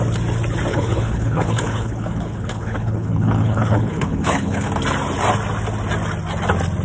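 A steady low hum runs throughout, with irregular water splashes and sloshing as a plastic bucket is dipped and scooped in a shallow creek.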